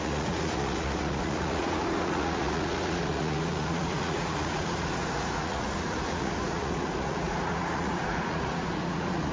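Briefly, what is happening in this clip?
Boeing 737 twin jet engines at takeoff thrust: a loud, steady roar as the jet begins its roll down a wet runway and moves away.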